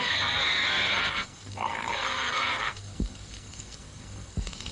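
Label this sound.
animal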